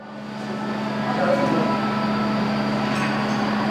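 A steady low mechanical hum under a background hubbub, fading in over the first second or so and then holding level.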